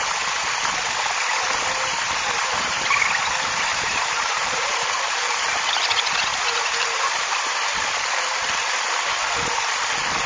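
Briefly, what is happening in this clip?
Steady rushing of stream water flowing over rocks, picked up close to the water's surface.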